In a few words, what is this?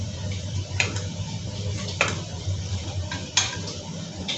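frying spices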